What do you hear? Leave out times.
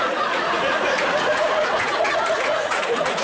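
Comedy-club audience laughing loudly.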